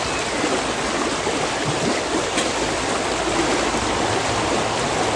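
Shallow river running over stones, a steady wash of water noise.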